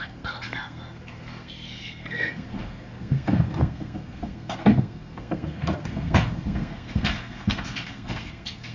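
A woman whispering briefly, then a run of short knocks and clatters as things are handled and set down on a kitchen counter.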